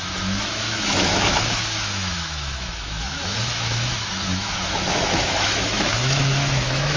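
Suzuki SJ off-roader's engine revving up and down repeatedly under load as it climbs out of a muddy creek, with tyres churning mud and water; the revs build and hold higher near the end.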